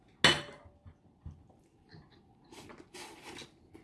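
A single sharp clink of tableware, with a short ring after it, about half a second in, then faint scattered small noises of eating at the table.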